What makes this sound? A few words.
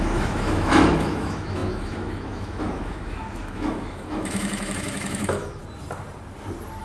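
sewing machine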